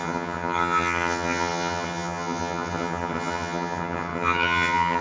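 A cat meowing twice: a short meow about half a second in, then a longer drawn-out meow that rises and falls in pitch near the end.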